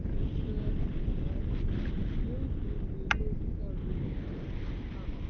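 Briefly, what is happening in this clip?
Wind buffeting the microphone of a selfie-stick camera during a tandem paraglider flight, a steady low rushing noise.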